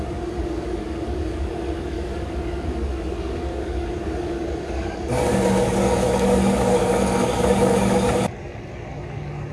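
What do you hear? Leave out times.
Self-service coffee machine running as it dispenses into a mug, with a steady hum.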